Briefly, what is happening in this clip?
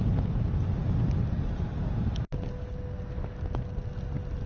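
Trike motorcycle engine running at road speed with road noise, recorded on board while riding.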